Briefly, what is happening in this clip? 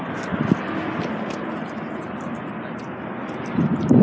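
Scattered knocks and rustling from a handheld phone being carried while walking, over a faint steady outdoor hiss.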